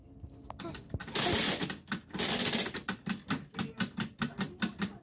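3D-printed PLA watch escapement running: the plastic escape wheel and pallet fork tick in a steady rhythm, about five ticks a second, from about halfway in. Before the ticking settles, two loud hissing rushes are heard.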